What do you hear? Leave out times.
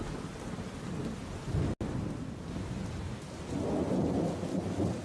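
Steady heavy rain with repeated thunder.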